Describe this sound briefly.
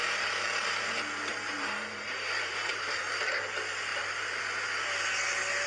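Excavator engine and hydraulics running steadily while powering a hydraulic pile breaker that cuts concrete piles. Thin whining tones come and go over the steady noise.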